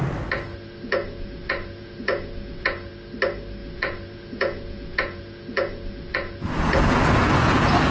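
Pendulum wall clock ticking steadily, a little under two ticks a second, each tick with a short ring. Outdoor background noise comes in near the end.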